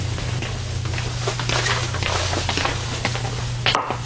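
Footsteps walking through a small room over a steady low hum, with a single sharp click near the end.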